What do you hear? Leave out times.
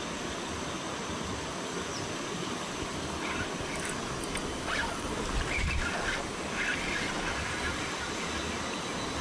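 Steady rush of flowing river water, with a few short knocks and splashes scattered through it.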